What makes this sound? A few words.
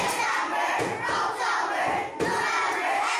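children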